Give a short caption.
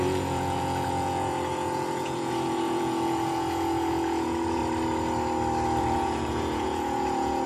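Bosch inverter heat pump's variable-speed compressor running in defrost with the outdoor fan stopped: a steady hum whose pitch and loudness slowly ease down as the compressor ramps back down.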